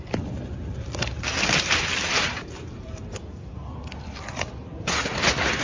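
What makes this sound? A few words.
wrapping paper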